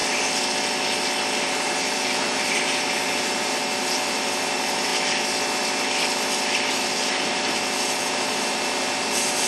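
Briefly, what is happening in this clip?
Pressure washer rated at about 4,200 PSI running with the trigger held, its pump and motor giving a steady drone of several held tones. The high-pressure water jet hisses as it blasts into the pumpkin's rind to carve a mouth.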